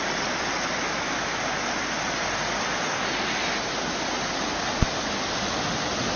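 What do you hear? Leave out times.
Fast-flowing river in flood rushing steadily, an unbroken hiss of churning water.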